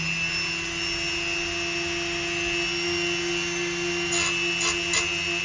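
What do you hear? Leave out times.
Dremel rotary tool with a small sanding drum running with a steady whine, grinding into thin wooden planking in repeated passes to shape a curve.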